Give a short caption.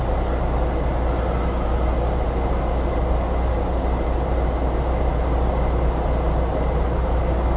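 Steady background hiss with a constant low hum and a faint, thin high tone, unchanging throughout.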